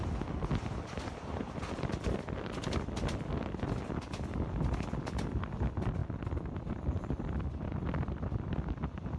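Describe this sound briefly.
Wind buffeting the microphone held out of the window of a moving passenger train, over the steady running rumble of the coaches on the track.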